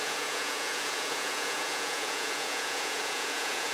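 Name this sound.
hair dryer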